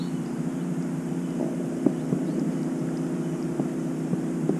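Spinning reel cranked in a steady retrieve: a low, even whir with a few light ticks.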